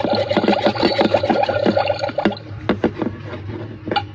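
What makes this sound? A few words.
toy cauldron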